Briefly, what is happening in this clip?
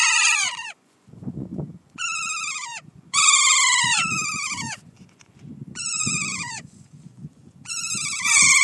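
Kea calling over and over.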